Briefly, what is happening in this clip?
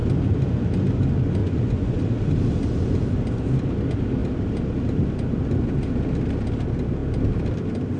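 Cabin sound of a BMW M340i Touring's 3.0-litre straight-six at low city speed, with tyre noise on a wet road, a steady low rumble.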